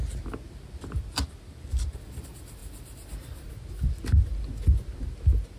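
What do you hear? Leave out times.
A long-haired guinea pig's faint, irregular scratches and clicks as it shuffles about on the mat and nibbles at a wooden chew stick.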